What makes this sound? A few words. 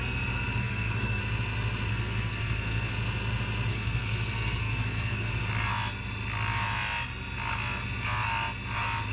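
wood lathe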